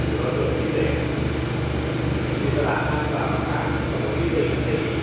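Diesel engines of a State Railway of Thailand diesel railcar train idling steadily while it stands at the platform, a low even throb, with people's voices over it.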